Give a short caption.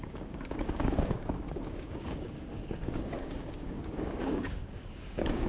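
Mountain bike riding fast down a dirt trail: tyres rumbling over the ground and the bike rattling and clicking over bumps.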